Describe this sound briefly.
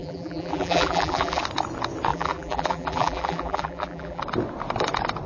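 Alpine coaster sled running along its steel rail track.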